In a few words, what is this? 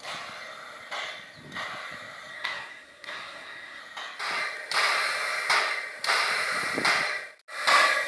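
steam locomotive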